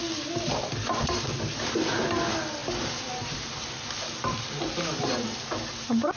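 Wooden spatula stirring a spiced onion masala frying in oil in an aluminium pressure cooker: a steady sizzle with scattered scrapes and knocks of the spatula against the pot.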